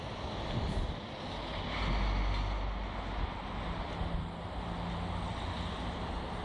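Diesel engine of a long-reach demolition excavator running under load, with a steady low hum from about three and a half seconds in. Wind rumbles on the microphone throughout.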